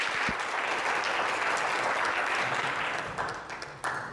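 A small audience applauding, steady at first, then thinning out into a few last scattered claps and dying away near the end.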